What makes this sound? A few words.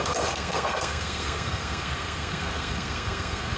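handling noise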